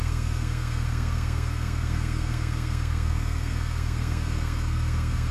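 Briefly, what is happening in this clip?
Light aircraft's piston engine and propeller droning steadily at cruise power, heard inside the cabin in flight, with a deep, unchanging hum.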